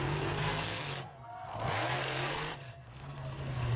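Monster truck engines running hard under acceleration across a dirt track. The engine note dips sharply twice, about a second in and again around three seconds, and builds back up each time.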